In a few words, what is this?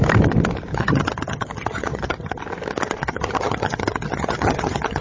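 ice skates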